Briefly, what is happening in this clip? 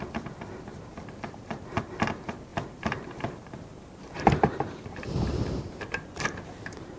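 Small hand screwdriver driving screws into a radio transmitter's plastic gimbal mount: irregular light clicks, ticks and scrapes of metal on plastic, with a few sharper knocks.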